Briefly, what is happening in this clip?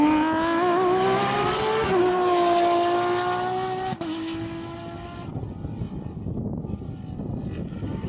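Porsche 911 (997) GT3 rally cars' flat-six engines at full throttle, several cars in turn. The pitch climbs hard through the gears and drops back at each upshift and on lifting off.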